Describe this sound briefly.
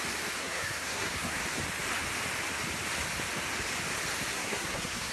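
A boat's bow wave rushing and hissing as the hull cuts through the sea, with wind buffeting the microphone in a low, uneven rumble.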